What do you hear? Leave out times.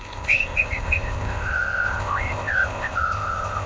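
Vehicle engine running with a steady low rumble.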